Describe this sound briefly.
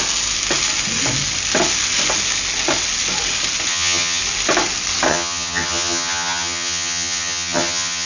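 Poha (soaked flattened rice) with vegetables being stirred and tossed with a wooden spatula in a non-stick kadai over a low gas flame: a steady frying sizzle with irregular scrapes and taps of the spatula against the pan.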